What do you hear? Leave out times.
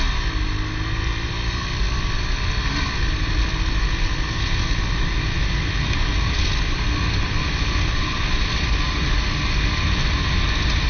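Honda CRF110 pit bike's small single-cylinder four-stroke engine riding under way.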